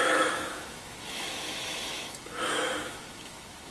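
A man sniffing a glass of beer for its aroma, with three long, noisy breaths through the nose, the first the loudest.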